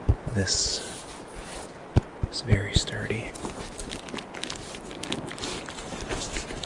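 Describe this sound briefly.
Fingers tapping rapidly and scratching on the black fabric case of a Kia first aid kit held close to the microphone, ASMR-style.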